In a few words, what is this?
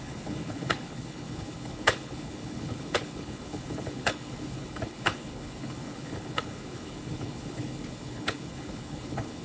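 clicks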